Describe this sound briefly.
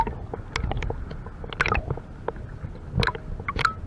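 Small sea waves lapping and slapping at the waterline, irregular sharp splashes with brief gurgles over a faint wash of water.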